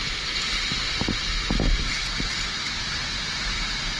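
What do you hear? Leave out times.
Roaring waterfall close by: a steady rush of falling water. A few short knocks and clicks stand out.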